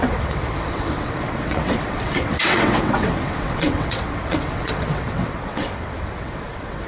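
Hens pecking feed from galvanized steel treadle feeders: irregular sharp taps and clicks of beaks and feeder parts on the metal, the loudest about two and a half seconds in, over a low steady hum.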